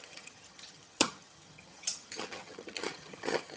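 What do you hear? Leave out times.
Someone biting into a crunchy MRE shortbread cookie.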